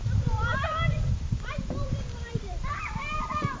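A young girl's high voice calling out as she plays, distant and thin in an outdoor recording over a low rumble.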